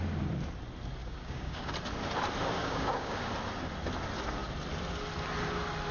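Suzuki Samurai's small four-cylinder engine running at low speed as the 4x4 crawls through a rocky rut, with rough noise from the tyres working over rock and dirt. A thin steady whine comes in about four and a half seconds in.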